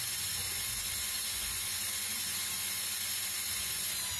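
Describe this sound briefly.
Traxxas Titan 550 21-turn brushed electric motor running free in the hand.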